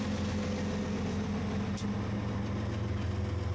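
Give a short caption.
Diesel freight locomotive's engine running with a steady low drone as it rolls past at the rear of a train of covered hopper cars.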